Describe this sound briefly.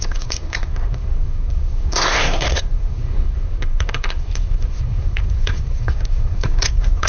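Scattered small clicks and light metallic ticks as tiny Torx T5 screws are turned out of an aluminium laptop bottom cover with a hand screwdriver.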